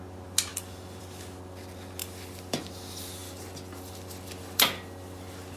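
Breaker bar and socket on a TDV6 cylinder head bolt giving several separate metallic clicks and knocks as the bolt is turned through its 180-degree final tightening step, the loudest knock about four and a half seconds in. A steady low hum runs underneath.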